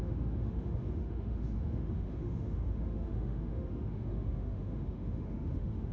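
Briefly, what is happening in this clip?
Steady low rumble of a car driving at road speed, heard from inside the cabin.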